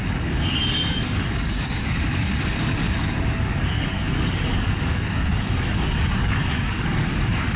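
Outdoor city background noise: a steady low rumble throughout, with a brief hiss lasting under two seconds about one and a half seconds in.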